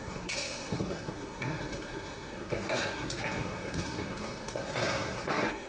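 Climbing hardware, carabiners and harness gear, clinking against metal in a series of sharp clicks and clanks, some with a brief metallic ring. Loudest about half a second in and again near the end.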